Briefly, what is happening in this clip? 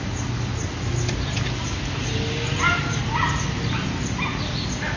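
Outdoor ambience.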